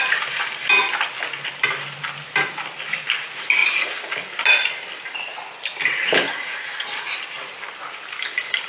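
A metal fork clinking and scraping against a bowl-shaped plate while eating: a series of sharp, ringing clinks roughly a second apart, the first the loudest, with softer scrapes between them, thinning out near the end.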